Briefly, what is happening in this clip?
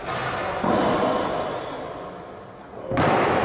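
Loaded barbells with heavy plates dropped onto the lifting platform in a large gym hall.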